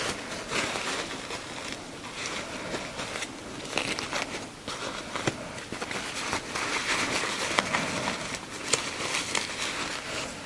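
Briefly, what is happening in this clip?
Pampers disposable diapers handled and unfolded by hand: their papery, plastic-backed covers crinkle and rustle in irregular bursts of crackling, with a few sharper ticks.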